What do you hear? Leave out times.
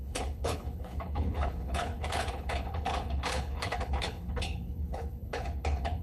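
Rapid small clicks and ticks of a hand screwdriver loosening the mounting screws on a Honeywell panel-mount controller's metal mounting clips, with bursts of metal scraping. A low steady hum runs underneath.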